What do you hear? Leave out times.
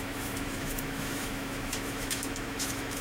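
Trading cards being handled and put into a clear plastic sleeve: faint scattered clicks and rustle over a steady low hum.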